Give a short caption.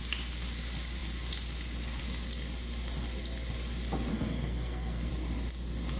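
Minced garlic sizzling in hot oil in a wok, a steady hiss, while a silicone spatula stirs it with scattered scrapes and taps against the pan.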